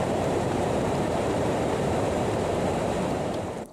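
Creek water rushing steadily through a small open rapid between snow banks. It cuts off abruptly near the end, leaving a much quieter background.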